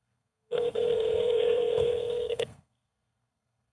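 Telephone ringback tone heard over a phone line on speaker: one steady ring about two seconds long, starting just under a second in, the sign that the called phone is ringing and not yet answered.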